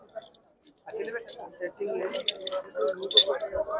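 Metal bull neck chain jingling as it is lifted and handled: a run of light metallic clinks starting about a second in, over faint background chatter.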